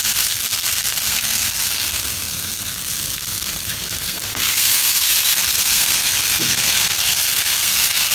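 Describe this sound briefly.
Trigger fish fillets frying in hot oil in a pan, a steady crackling sizzle.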